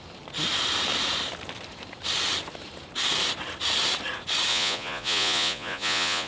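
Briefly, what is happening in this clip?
Camp gear and tent fabric being handled while camp is pitched: repeated short bursts of rustling and swishing, some in quick runs, with a few longer ones.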